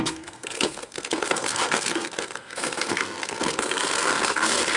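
Stiff plastic action-figure packaging crinkling and crackling as it is handled and pulled apart, a dense, continuous run of rapid crackles.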